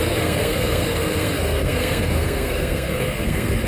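Ford F-250's V10 engine idling steadily, a low rumble heard from outside the truck.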